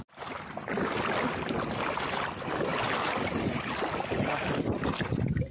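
Wind buffeting the microphone in uneven gusts, heavier in the second half. The sound drops out briefly just after the start.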